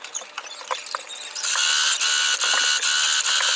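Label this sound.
sewing machine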